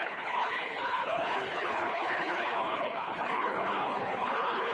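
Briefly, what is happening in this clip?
Wrestling crowd in a hall shouting and chattering, many voices overlapping.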